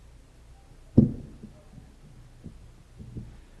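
Handheld microphone handling noise: one sharp low thump about a second in, then two much fainter thumps, over a faint low hum.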